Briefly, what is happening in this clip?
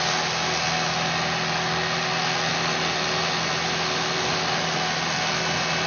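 Tall three-wheeled tripod beach vehicle's engine running steadily, under an even hiss of surf and wind.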